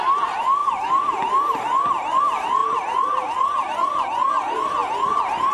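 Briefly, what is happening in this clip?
An emergency vehicle's siren in a fast yelp.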